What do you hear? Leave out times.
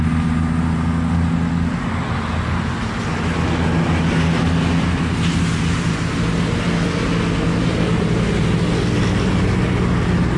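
Road traffic.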